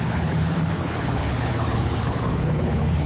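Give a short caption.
Street traffic.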